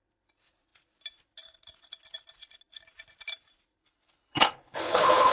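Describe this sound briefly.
Scattered clicks, taps and short scrapes of a metal flat bar being handled and marked.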